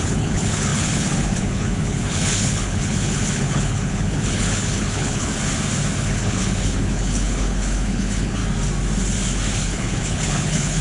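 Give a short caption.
Lobster boat under way.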